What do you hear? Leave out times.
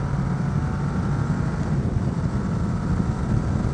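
Kawasaki ER-6n's 650cc parallel-twin engine running under way on the road.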